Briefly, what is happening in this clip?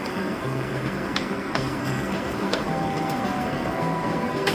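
Tomato sauce simmering in a steel wok with a steady hiss, while a wooden spatula stirs it and clicks against the pan now and then.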